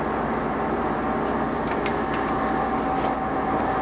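Ganesh GT-3480 hollow spindle engine lathe running steadily in its high spindle-speed range, an even gear hum and whine from the headstock, with the power cross feed driving the cross slide. A few faint ticks sound over it.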